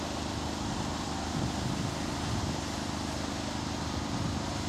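Steady outdoor background noise with a low hum, unchanging throughout, with no distinct sound event.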